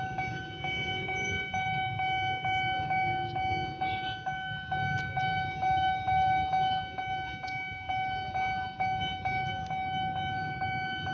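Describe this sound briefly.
Railway level-crossing warning siren of the original Nippon Signal type, sounding one steady high tone without a break while the crossing is closed. A low traffic rumble runs under it.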